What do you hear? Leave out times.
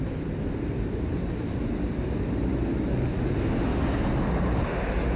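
Steady wash of rain and traffic noise on a wet street.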